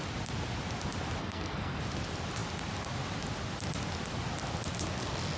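Small campfire of twigs and dry straw crackling: irregular sharp pops, the loudest about four and a half seconds in.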